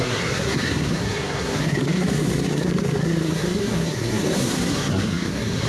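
Motorcycle engines and road traffic going past, with one motorcycle engine getting louder about one and a half seconds in for a couple of seconds as it passes close by.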